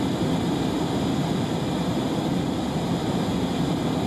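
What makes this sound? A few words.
airliner cabin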